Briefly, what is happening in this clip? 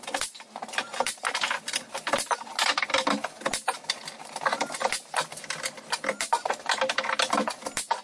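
Carpentry work sounds from fitting a stair handrail and spindles: a rapid string of sharp clicks and knocks of tools and timber.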